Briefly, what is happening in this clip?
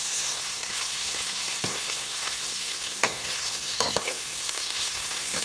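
Sliced beef and chopped garlic sizzling in hot oil in a steel wok, a steady hiss. A metal wok spatula scrapes and taps against the pan several times as it stirs the meat.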